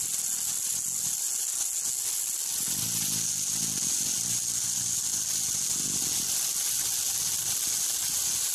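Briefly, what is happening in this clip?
Pulley wheels of a cable-ride trolley running along a steel cable with a steady high-pitched whir, while wind buffets the microphone in an uneven low rumble.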